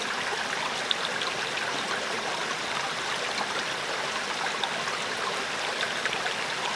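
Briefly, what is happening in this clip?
Small creek running over rocks, a faint steady water sound.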